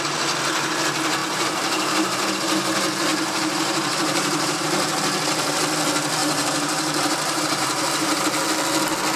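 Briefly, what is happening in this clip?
An old electric motor driving a Bobcat M611 skid-steer's transmission through a belt and pulley, the machinery running steadily.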